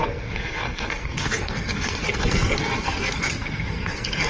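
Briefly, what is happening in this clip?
Electric mountain bike rattling and knocking as it rolls down rough grassy ground: frequent sharp knocks from the bike over a steady rush of tyre and wind noise.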